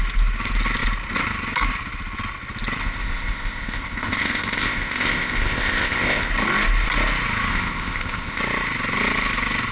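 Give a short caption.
Dirt bike engine running and rising and falling with the throttle as it is ridden over a rough, rutted trail.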